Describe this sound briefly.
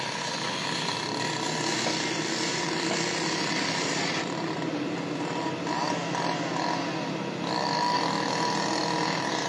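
A steady engine running.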